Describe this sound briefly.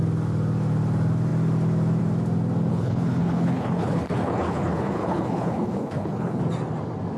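Pickup truck engines running loudly as the trucks pull away.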